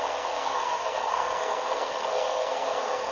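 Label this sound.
reciprocating saw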